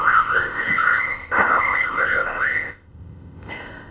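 A voice message played through a police car's roof loudspeaker, thin and tinny, urging residents to stay at home. It cuts off sharply about three seconds in, and a brief faint hiss follows near the end.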